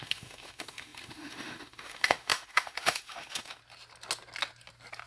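Plastic blister packaging and its card backing crinkling and crackling in the hands as die-cast toy cars are taken out of their packages, with irregular sharp crackles and clicks, thickest around the middle.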